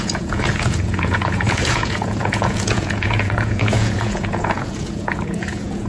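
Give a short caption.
Bare hands squeezing and tossing shredded sweet potato and bean sprouts through damp cornstarch batter in a plastic bowl. It makes a wet, squishing rustle full of small irregular crackles.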